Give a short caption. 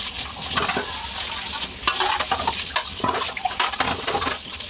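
Stainless steel plates being hand-washed in a steel sink: a soapy scrubber rubbing over the metal.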